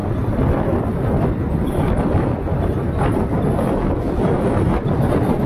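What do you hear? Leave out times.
Kia K3 sedan driving at speed: steady tyre and road rumble mixed with wind rush buffeting the microphone.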